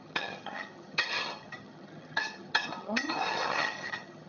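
A spoon scraping fried sausage out of a frying pan into a pot of beans: a run of short scrapes and clatters against the pan, with a longer scrape near the end.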